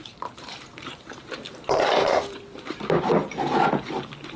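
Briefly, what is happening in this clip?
Tableware sounds at a meal: spoon and chopsticks clicking against bowls.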